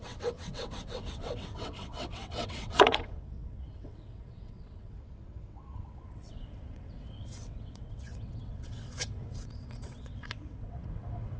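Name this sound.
sawing wood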